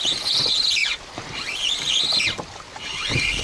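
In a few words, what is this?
fishing reel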